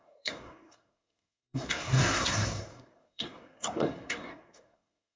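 Close-miked mouth and eating sounds of people eating grilled chicken with their hands: chewing and lip smacks in short separate spells. There is a longer breathy stretch about two seconds in, and a few sharp clicks just before the middle.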